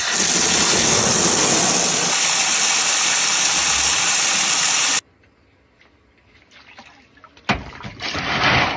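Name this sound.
water, pickup truck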